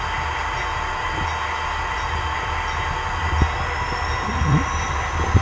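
Model train running along its track, heard from a camera riding on one of its cars: a steady whir and hum with a faint high whine, joined by a few short clicks and knocks in the last two seconds.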